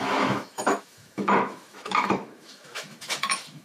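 Handling noises of steel hardware on wood: a bolt, pin and washer clinking and knocking against hardwood beams as they are set into holes, with a brief scrape at the start and a series of separate clinks after it.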